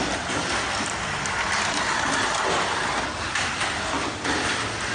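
Cyclone Magnum mini 4WD car running on a plastic track: a steady whir from its small electric motor and gears, with a few sharp clacks about two and a half and three and a half seconds in.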